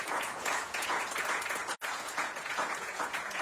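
Audience applauding, a dense spread of hand claps, with a split-second dropout in the sound about one and a half seconds in.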